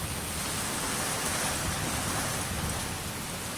Bauhausplatz, Ziebigk, Dessau-Roßlau, Deutschland - Gewitter am Bauhausplatz | thunderstorm at bauhausplatz
Prasselnder Regen auf einer Balkonüberdachung, der Wind peitsch Regen gegen Gebäude und Bäume, ein großer Birnbaum biegt sich im Wind, Donner |
pattering rain on an balcony canopy, storm blows rain against houses and trees, a big bear bends in the wind, growling thunder